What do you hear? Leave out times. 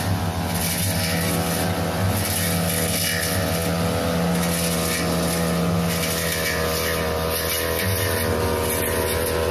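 Backpack brush cutter engine running steadily at working speed while its shaft-mounted blade trims a leafy hedge, the engine note rising and falling a little as it cuts. Short crackling bursts come as the blade chops through leaves and twigs.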